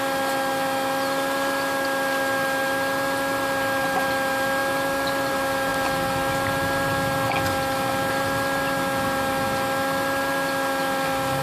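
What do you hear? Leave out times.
Small egg incubator's fan motor humming steadily at one constant pitch.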